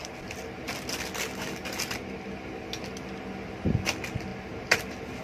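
Plastic-wrapped kitchen accessories being handled and set down: crinkling of packaging, then a few light clicks and taps, with a soft knock about three and a half seconds in and a sharper click about a second later.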